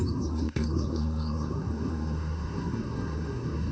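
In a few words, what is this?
outdoor ambience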